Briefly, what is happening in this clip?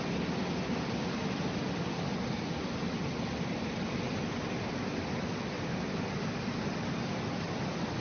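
Bubble washing machine for fruit and vegetables running: water spraying from rows of nozzles onto a tank churned into foam by air bubbling, making a steady rushing noise.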